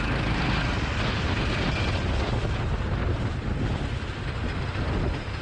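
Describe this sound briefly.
Kart engine running right at the microphone as the kart pulls away and laps. Its note and level shift several times as the driver accelerates and lifts off.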